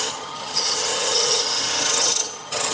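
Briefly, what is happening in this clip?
Turning tool cutting a tenon into a wooden blank spinning on a wood lathe.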